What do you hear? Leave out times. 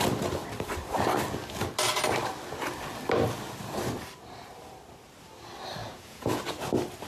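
Cloth rustling with scattered knocks and thumps as a pile of hats and hoodies is handled in an empty bathtub.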